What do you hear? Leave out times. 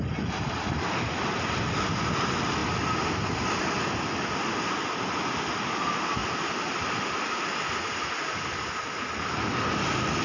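Sea waves breaking and washing over a rock seawall, rising in louder surges as each wave comes in, with wind buffeting the microphone.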